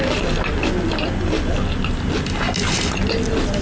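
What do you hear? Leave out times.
Close-miked chewing of a crispy fried patty.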